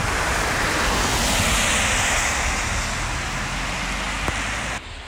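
Car tyres hissing on a wet road as a car drives past, the hiss swelling and then easing off, with wind rumble on the microphone underneath; it cuts off abruptly about five seconds in.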